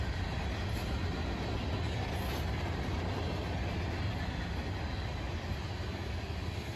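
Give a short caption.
Florida East Coast Railway freight cars (covered hoppers, tank cars and ballast hoppers) rolling past at steady speed: a continuous low rumble of steel wheels on rail, with a few sharp clicks.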